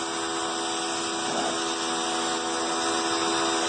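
Electric pressure washer running: a steady hum from its motor and pump with the hiss of the water spray.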